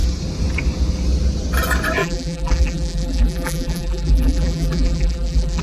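A metal fork scooping rice on a black plastic plate, with faint clicks and a short scrape about two seconds in, over a steady low rumble.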